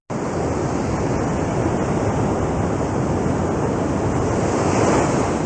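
Sea surf: waves breaking and washing up the shore in a steady rush, swelling about four and a half seconds in as a larger wave breaks. It opens with a split second of wind buffeting the microphone, cut off abruptly.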